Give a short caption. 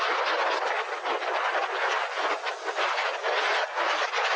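Seawater rushing and splashing in churning foam.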